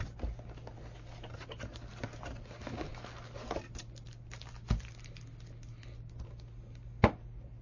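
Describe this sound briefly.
Foil trading-card pack wrappers crinkling and rustling as packs are handled and pulled from a cardboard hobby box, with scattered small clicks.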